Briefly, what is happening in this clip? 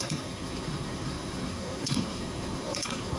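A few sharp clicks, single and in quick pairs and threes.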